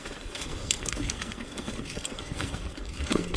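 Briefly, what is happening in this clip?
Mountain bike rolling over a dirt, gravel and rock singletrack: tyre noise with frequent rattles and knocks from the bike as it crosses rocks and roots. The loudness rises and falls with the terrain.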